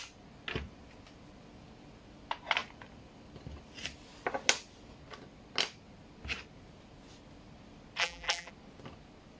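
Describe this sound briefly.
Hard plastic game pieces clicking and clacking as they are picked up, set down and fitted into the star-shaped board, in irregular sharp clicks, some in quick pairs, with quiet gaps between.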